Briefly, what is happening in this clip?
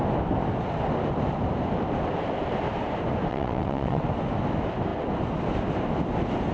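Steady wind rush buffeting the microphone of a camera on a mountain bike speeding downhill, mixed with the rumble of the tyres rolling over a dirt and gravel trail.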